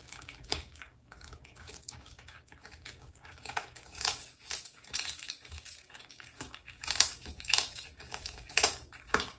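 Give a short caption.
A cat chewing and crunching a raw duck foot, a run of short irregular crunches and clicks.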